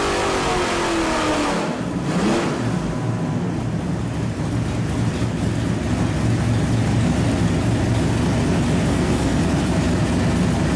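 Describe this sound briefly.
A carbureted 383 cubic-inch small-block Chevy stroker V8 on an engine dyno is blipped through a few quick revs.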